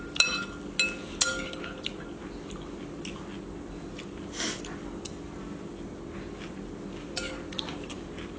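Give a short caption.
Metal spoon tapping and scraping against a glass bowl, with short ringing clinks.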